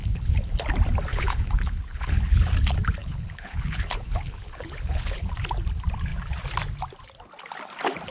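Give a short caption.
Kayak paddle strokes in calm river water: the blades dipping, splashing and dripping at uneven intervals.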